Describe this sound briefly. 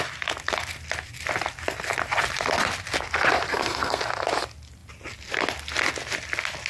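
Plastic mailing envelope crinkling and rustling in irregular bursts as it is handled and opened and a package is pulled out of it.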